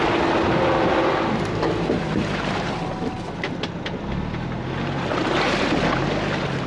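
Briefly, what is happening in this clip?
Ford Bronco's engine running low as it creeps along a trail.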